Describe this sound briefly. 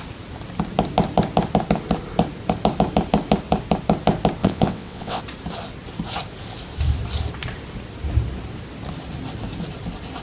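Graphite pencil scratching on paper, mostly faint.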